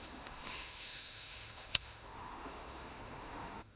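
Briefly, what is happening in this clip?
Creek water sloshing and swirling around the legs of a person wading, with a few sharp clicks.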